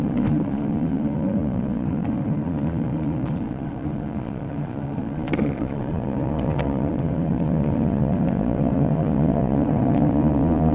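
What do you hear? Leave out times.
Cabin noise of a 2011 Opel Insignia's 2.0 CDTI four-cylinder turbodiesel under way: a steady engine drone with tyre and road noise. A few short knocks sound through it.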